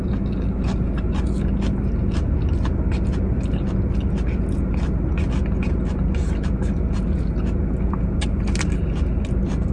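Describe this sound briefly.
Eating from a takeout bowl: a fork scraping and clicking against the bowl many times, with chewing, over a steady low hum.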